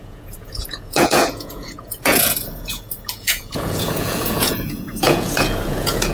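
Basmati rice tipped into an aluminium pressure cooker and stirred into a wet gravy with a metal ladle: a few sharp knocks of metal on the pot, then a steady scraping rustle of the ladle working through the rice, with two more knocks near the end.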